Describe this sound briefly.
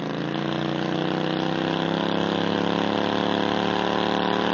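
A stock 25 hp garden tractor engine running.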